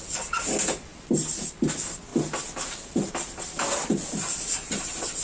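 Whiteboard marker writing on a whiteboard: a string of short, faint strokes, about two a second, as words are written out.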